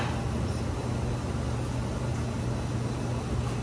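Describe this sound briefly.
Steady machine hum with a strong low drone.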